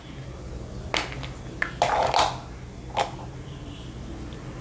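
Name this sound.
object handling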